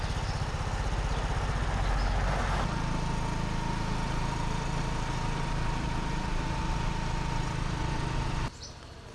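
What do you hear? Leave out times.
Motorcycle engine running steadily while riding.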